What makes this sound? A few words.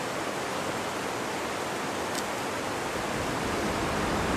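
river rapids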